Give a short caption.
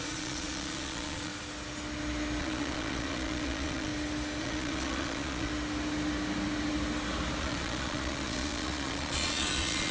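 MultiCam MG Series CNC router running, its spindle and dust extraction giving a steady hum with a held tone.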